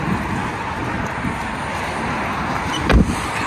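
A car's rear passenger door being shut, one solid thud about two and a half seconds in, over a low steady outdoor background noise.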